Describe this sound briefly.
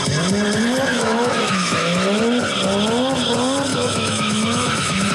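A car engine revving up and down again and again while its tyres squeal through long slides, the sound of a car being drifted in controlled skids.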